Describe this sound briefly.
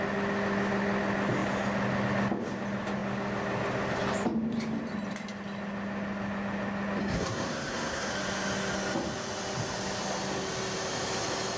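Rear-loading garbage truck's hydraulic system running, a steady mechanical hum with hiss that shifts several times as the rear loader works.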